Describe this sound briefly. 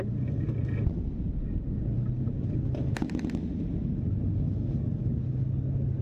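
A tank's engine running with a steady low drone, with several sharp cracks of gunfire over it.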